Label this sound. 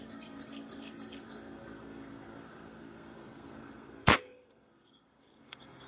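rifle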